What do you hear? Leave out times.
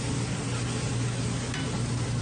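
Onions and spices frying in oil.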